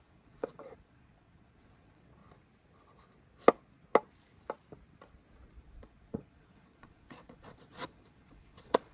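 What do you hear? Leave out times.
Knife cutting through raw turnips on a cutting board.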